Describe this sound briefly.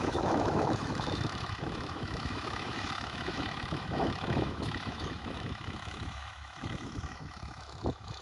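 Diesel engines of two Swaraj tractors, an 855 and a 963, running under load as they pull disc ploughs through the soil.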